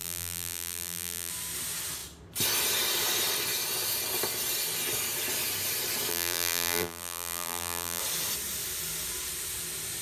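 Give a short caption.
CNC plasma torch cutting thin sheet metal.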